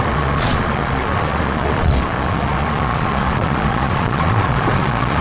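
A car door shuts with one solid thump about one and a half seconds in. Under it runs a steady rumble of outdoor traffic, with a couple of small clicks.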